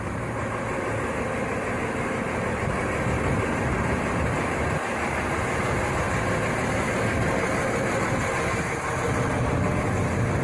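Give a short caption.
Garbage truck's engine running steadily at idle amid city street traffic.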